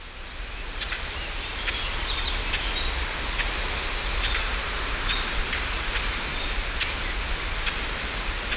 Niévroz, chemin du Pont Henri, automatic water spray